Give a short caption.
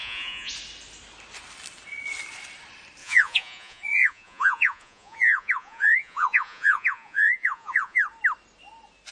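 Superb lyrebird singing.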